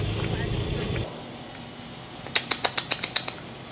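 Low rumble inside a moving car's cabin, cut off abruptly about a second in. Then, after a quieter stretch, a quick run of about eight sharp clicks lasting about a second.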